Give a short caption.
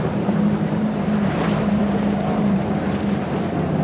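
Several powerboats in turn running at speed on open water, their engines droning steadily, with water rushing and spraying off the hulls and wind on the microphone.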